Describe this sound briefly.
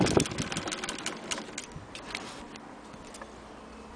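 Antique Husqvarna Freja hand-crank sewing machine being turned by its handwheel.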